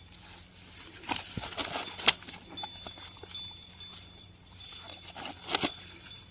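Rustling and scattered taps from a nylon mesh net holding live rohu being gathered up and lifted, with one sharp click a little under two and a half seconds in and a short run of knocks about five and a half seconds in.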